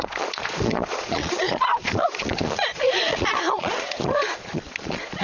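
A person laughing and making breathless wordless cries while running through long grass, with uneven footfalls and grass swishing against the microphone.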